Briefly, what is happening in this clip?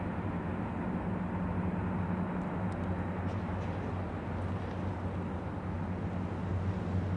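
Low rumble of a freight train rolling away.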